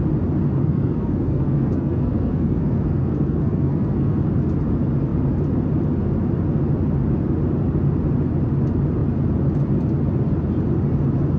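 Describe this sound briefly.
Jet airliner cabin noise in flight: a steady, low-pitched rush of engine and airflow noise that does not change.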